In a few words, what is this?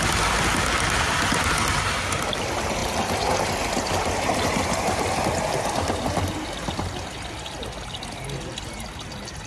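model steam locomotive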